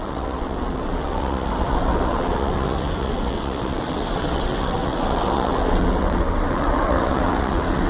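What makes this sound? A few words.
traffic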